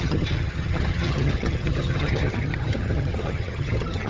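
Mountain bike riding down rocky dirt singletrack: wind buffeting the camera microphone as a steady low rumble, with scattered clicks and knocks from the tyres and bike over stones and roots.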